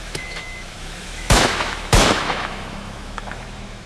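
Two loud, sharp bangs about two-thirds of a second apart, each trailing off briefly.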